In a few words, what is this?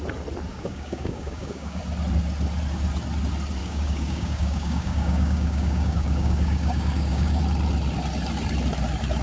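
boat engine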